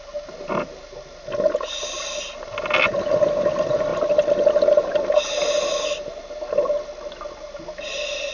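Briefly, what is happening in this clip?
A scuba diver breathing underwater through a regulator: a short hiss on each inhalation.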